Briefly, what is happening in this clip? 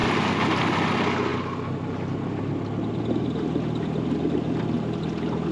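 Boat's outboard motor running steadily as the boat gets under way.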